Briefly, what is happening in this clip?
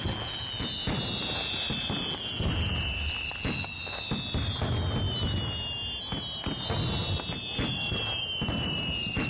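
Fireworks going off.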